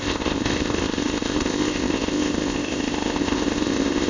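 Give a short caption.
2021 Beta 390 RR-S dirt bike's four-stroke single-cylinder engine running steadily under way on a dirt trail, its note wavering a little with the throttle.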